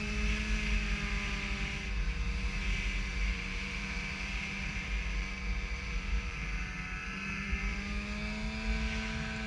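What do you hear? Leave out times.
Snowmobile engine running at cruising speed, its pitch dipping and rising a few times as the throttle changes, with a heavy low wind rumble on the microphone.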